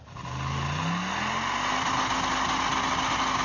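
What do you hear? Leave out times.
Car engines revving hard during burnouts, with rear tyres spinning and squealing on pavement. The revs climb and fall a few times.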